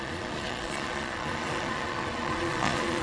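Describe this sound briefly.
Freight train hauled by a Pesa Gama electric locomotive running past at close range with a long line of covered hopper wagons.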